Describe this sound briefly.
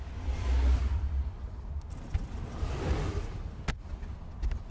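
Plastic trim removal tool prying at a headliner retaining clip: scraping and rustling against the headliner, with a few sharp clicks, over a low rumble.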